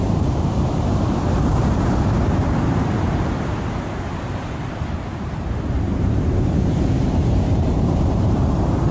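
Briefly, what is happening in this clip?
Stormy sea waves surging with wind.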